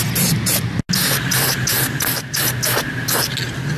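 Aerosol can of Rust-Oleum clear coat spraying in short repeated hisses. A single sharp click sounds a little past the middle.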